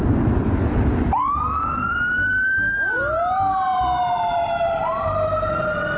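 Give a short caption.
Fire engine siren.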